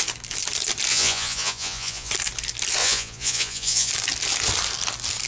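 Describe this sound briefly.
Trading-card pack wrappers being torn open and crinkled by hand: a busy, irregular run of crinkles and rips.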